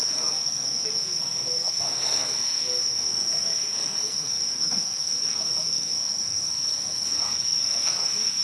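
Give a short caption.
Evening insect chorus, most likely crickets: one steady, unbroken high-pitched trill.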